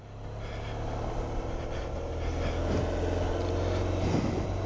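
Motorcycle engine running steadily while the bike is ridden along a street, heard from on board, with wind and road noise. It fades in over the first second.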